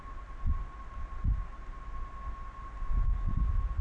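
Soft, low, irregular knocks from a pen writing on a tablet, picked up through the desk by the microphone, over a steady thin electrical whine in the recording.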